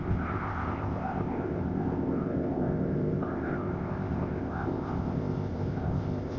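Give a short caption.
Jet noise from an F-35A Lightning II's single F135 afterburning turbofan during a low pass.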